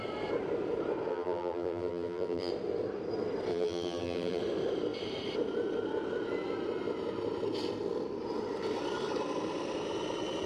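1:14 scale RC Scania truck's engine-sound module running steadily, a simulated diesel through a small speaker.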